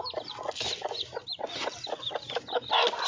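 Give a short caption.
Chicks peeping in rapid high, falling chirps while a desi hen clucks in low calls, with some rustling and scuffling.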